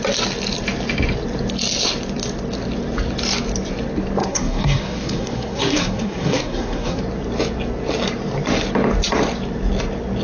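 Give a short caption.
Scattered light clinks and crackles from a crisp fried egg roll being handled and broken open over a glass plate.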